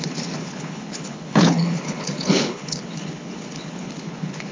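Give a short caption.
Costume jewelry and metal chains jangling and clinking as gloved hands rummage through and lift them from a plastic jewelry box.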